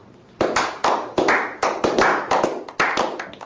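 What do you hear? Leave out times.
A small group of people clapping.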